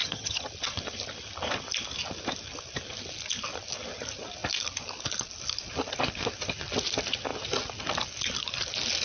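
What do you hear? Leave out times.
Close-miked chewing of a person eating rice with cooked greens by hand.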